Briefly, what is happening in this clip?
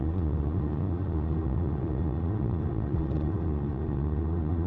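Iveco Tector 6 six-cylinder diesel engine of an Iveco Midirider bus running steadily at a constant engine speed.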